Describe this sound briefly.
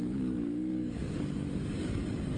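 Dirt bike engine running hard on sand, its revs rising and falling over and over as the throttle is worked.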